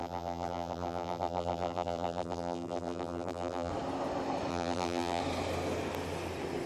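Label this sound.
road traffic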